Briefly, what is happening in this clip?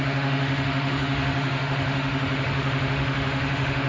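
Tandem paramotor's engine and propeller running steadily at cruise power in flight, a loud, even drone.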